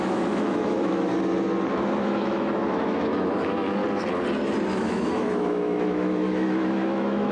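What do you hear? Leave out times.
Racing car engines at full race pace.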